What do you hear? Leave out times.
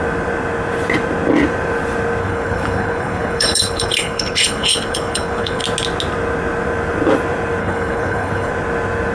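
Small parts of a disassembled Glock 43 pistol handled by hand.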